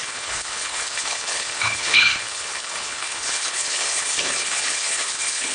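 Chopped tomatoes and onions sizzling steadily in hot coconut oil in a non-stick wok on high heat. A short sharp sound comes about two seconds in. After that, a wooden spatula stirs and scrapes the mix round the pan, and the sizzle grows a little louder.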